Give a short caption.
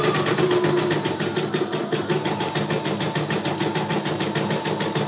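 CNY E900 computerised embroidery machine stitching at a rapid, steady needle rhythm.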